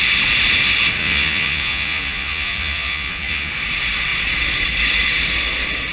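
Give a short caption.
Snowboard sliding and carving over packed, groomed snow, a continuous scraping hiss that swells and eases through the turns, mixed with wind buffeting the action camera's microphone.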